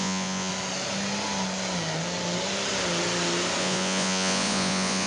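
Loud diesel engine of a Ford super stock pulling tractor running flat out under load as it pulls the sled, its note holding steady with brief dips in pitch about two and three and a half seconds in.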